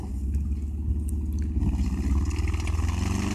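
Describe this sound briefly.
Engine of a tracked snow vehicle revving up and falling back again and again as it churns through deep snow.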